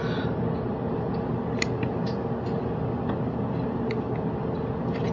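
Fluorescent light fitting's ballast humming steadily and low, with a few faint ticks in the second half.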